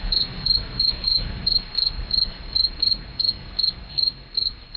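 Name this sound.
cricket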